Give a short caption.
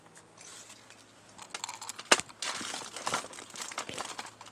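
Plastic packaging and cardboard crinkling and clattering as packaged goods on store shelves and in a cardboard box are rummaged through.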